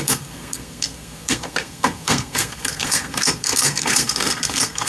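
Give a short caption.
Runs of rapid small clicks from a hand screwdriver backing out small screws from a laptop's metal chassis, in about four bursts separated by pauses.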